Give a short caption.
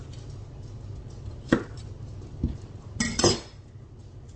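Chef's knife cutting an onion on a wooden cutting board: a few sharp knocks of the blade against the board.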